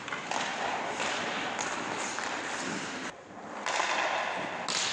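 Hockey goalie's skates scraping and carving on the ice, with a few thuds of puck and stick against the boards. About three seconds in there is a brief lull, then a long scrape ending in a sharp spray of ice, like a hard skate stop.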